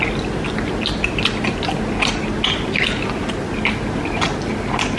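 People chewing food close to the microphone, with many short, scattered mouth smacks and clicks; the woman is eating a mouthful of yam.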